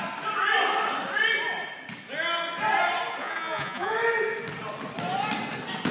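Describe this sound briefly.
Basketball bouncing on a hardwood gym floor during play, under indistinct shouting and talk from players and spectators, all echoing in the large gym.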